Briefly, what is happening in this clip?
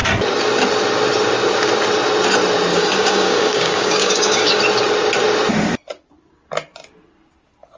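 A steady hiss by the gas stove where river oysters are steaming in a covered pot.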